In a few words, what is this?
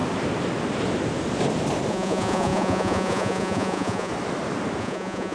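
ocean waves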